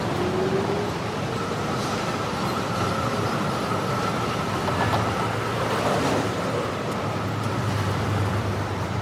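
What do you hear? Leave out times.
Heavy city street traffic: a steady wash of car and bus engines and tyre noise, with now and then a vehicle's engine rising in pitch as it pulls away.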